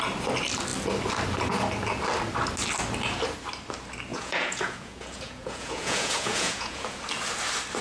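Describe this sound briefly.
Close-miked eating sounds of a man eating spicy meatballs and rice vermicelli: many small wet chewing and lip-smacking clicks.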